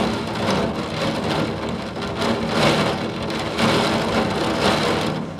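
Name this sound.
rain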